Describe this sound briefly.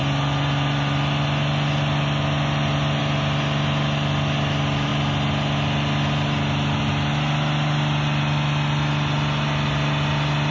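Cummins turbo-diesel engine of a Dodge Ram 2500 pickup idling steadily.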